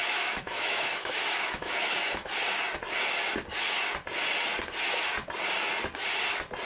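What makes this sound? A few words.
air pump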